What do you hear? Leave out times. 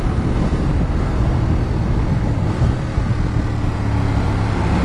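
Ducati Monster 821's L-twin engine running under way on the road, with wind noise over the microphone.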